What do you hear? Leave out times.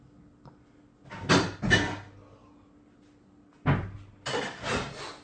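Spoon and hand scraping and knocking against a stainless-steel baby bowl in short clattering bursts.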